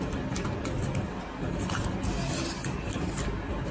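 Light rustling and a few soft clicks of hand-sewing: green fabric strips being handled while a needle and thread are drawn through them to fix a bead.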